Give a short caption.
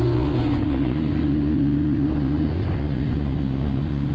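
Dirt bike engine running under way, its revs rising and falling again and again as the bike is ridden.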